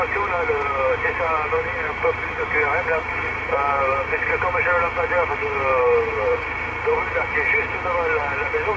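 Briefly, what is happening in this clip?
A man's voice received over a CB radio on lower sideband, coming thin and narrow-band from the set's speaker, with a steady high tone running underneath.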